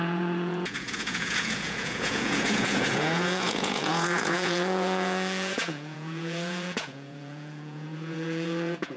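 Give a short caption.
Rally cars passing at full speed on a gravel stage, one after another: engines revving hard, their pitch climbing in steps with a break at each gear change, over the noise of tyres on loose gravel.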